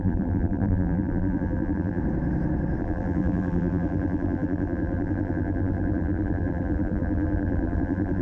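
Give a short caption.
Yamaha MT-07's parallel-twin engine heard from the bike while riding at low speed.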